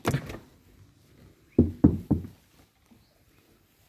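Knocking on a motel unit door: three quick raps about two seconds in, after a sharp click near the start.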